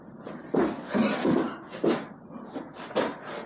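A man panting and gasping hard in a run of short, rough breaths, out of breath midway through a set of burpees.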